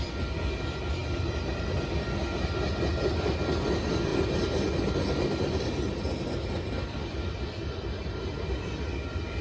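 Freight train boxcars rolling past on their steel wheels: a steady rumble of wheels on the rails, with a few faint steady high tones above it.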